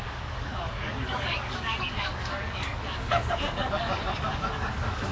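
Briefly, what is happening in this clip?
Small park ride train under way with passengers aboard: a steady low rumble from the train and its wheels, with frequent short clicks from the track.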